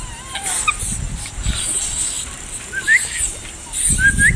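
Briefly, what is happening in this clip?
Puppies play-fighting, giving a few short wavering whimpers and high squeaky whines, with scuffling in the dirt.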